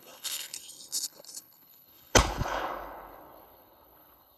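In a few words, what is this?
pistol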